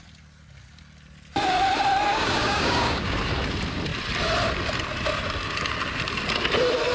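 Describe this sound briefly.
Sur-Ron electric dirt bike, a 72-volt build, ridden hard, heard from a camera mounted on the bike: loud wind rush and the rear tyre churning through dirt, with a whine that rises and falls as the rider works the throttle.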